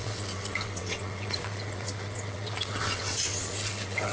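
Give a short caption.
Steady low hum with faint, scattered drips and small ticks of water from an aquarium.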